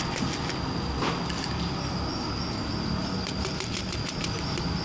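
Dry cat kibble shaken from a small plastic bottle, the pieces clicking onto concrete: a few scattered clicks at the start, then a quick run of about eight clicks near the end. A steady low hum runs underneath.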